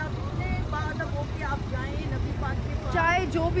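Low, gusty rumble of wind buffeting a phone's microphone outdoors, under faint voices of people talking. A woman's voice comes in loud and close about three seconds in.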